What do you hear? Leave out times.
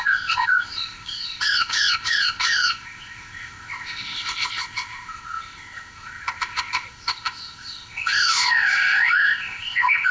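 Black-throated laughingthrush (poksay hongkong) singing: a long, varied run of loud whistled phrases of rising and falling notes. Fast repeated note series are mixed with a few harsh chattering calls.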